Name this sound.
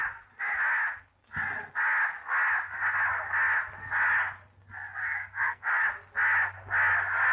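crow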